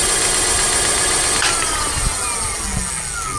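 Electric-bike conversion motor whining as it spins the chain drive under no load, with a sharp click about one and a half seconds in. The whine then falls steadily in pitch as the motor winds down.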